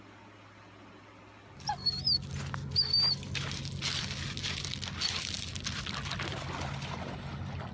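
A faint steady hum, as of an electric fan, for about two seconds. Then a dog runs over a pebble beach and splashes through shallow water after a thrown stick: crunching and knocks with a few short high squeaks, then a long rush of splashing that fades near the end.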